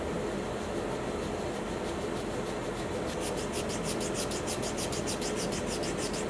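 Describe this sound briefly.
Hand sanding a resin faux-ivory revolver grip panel with a sanding block.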